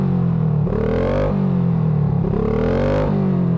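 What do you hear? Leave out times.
Yamaha Byson's single-cylinder engine running through an aftermarket Akrapovic titanium-carbon slip-on exhaust fitted with a dB killer, revved while standing: two quick throttle blips.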